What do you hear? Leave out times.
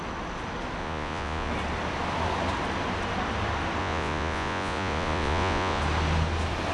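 Steady city street traffic noise.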